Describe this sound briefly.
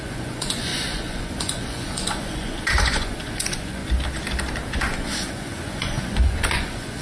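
Typing on a computer keyboard while editing code.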